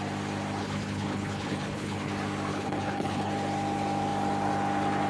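Steady mechanical hum and hiss of running aquarium equipment. A higher steady tone joins about halfway through, and a few faint clicks come near the end.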